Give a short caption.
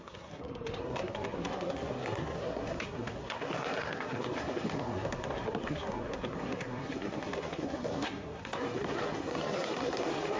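Skateboard wheels rolling loudly over concrete and asphalt, with sharp clacks of the board popping and landing tricks scattered through. The rolling cuts off and starts again several times.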